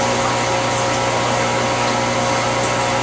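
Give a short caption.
Steady electrical hum of an aquarium's filter pump, with a faint wash of water beneath it.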